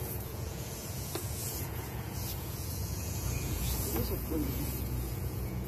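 Steady low machine hum that grows a little stronger partway through, with faint muffled voices in the background.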